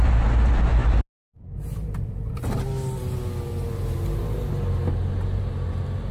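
Loud low rumble of road traffic, cut off abruptly, then after a brief silence a car's electric power window motor whining for about a second and a half as the side window is lowered, over a steady low hum inside the car.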